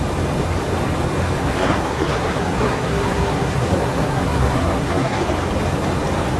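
Steady low rumble of wind buffeting the microphone, over a haze of harbour water.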